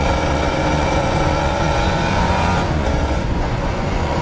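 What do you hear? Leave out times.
Motorcycle engine running while riding, its pitch rising and falling again and again as the rider speeds up and slows down, over a constant rush of wind and road noise.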